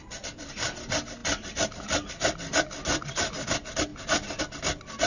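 Peeled raw papaya being grated on the coarse holes of a stainless steel box grater: rapid, even rasping strokes, about four a second.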